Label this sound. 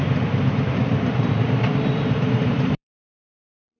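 traffic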